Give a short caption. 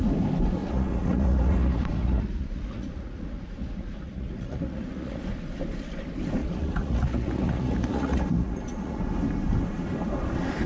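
Wind buffeting the microphone over the rush of water and spray as a Corsair F-27 trimaran sails fast through choppy waves in strong wind, with a few faint ticks.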